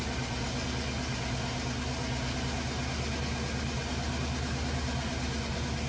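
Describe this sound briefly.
Chevrolet 350 small-block V8 in a squarebody K10 pickup idling steadily, just fired up for its first run after fresh fluids and a dry fuel system.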